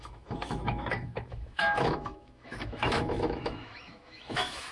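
Irregular metal clanks and knocks, some ringing briefly, as steel suspension parts and a front CV axle are pushed and worked into place by hand.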